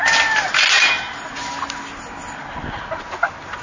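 Game chickens clucking: a short call, then a louder, harsher call about a second in, after which the pen goes quiet.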